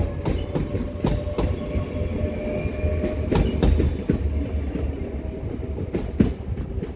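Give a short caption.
NS double-deck electric multiple unit (VIRM) pulling out and passing.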